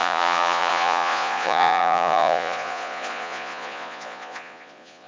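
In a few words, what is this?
audience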